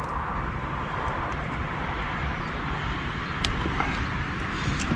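A few faint clicks and taps of a fishing hook being worked free from a large catfish's mouth, over a steady low outdoor rumble.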